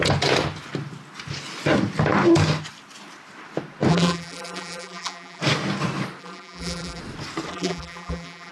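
Handling noise from a bench power supply being taken apart: its front panel and circuit board are shifted about in the sheet-metal case, giving a run of uneven knocks and scrapes, the sharpest about four seconds in.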